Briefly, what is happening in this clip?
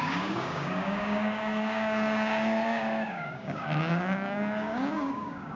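BMW E46 drift car with a G-Power supercharged 4.0-litre S65 V8 drifting: the engine revs rise and fall again and again through the slides while the rear tyres squeal and skid several times.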